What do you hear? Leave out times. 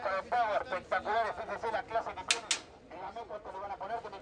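A man's voice talking fast and without pause: a livestock auctioneer calling bids in Spanish.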